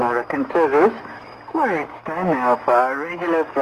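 A voice heard in a Radio Berlin International shortwave broadcast, with the narrow, thin sound of shortwave reception. A faint steady high whistle runs under it.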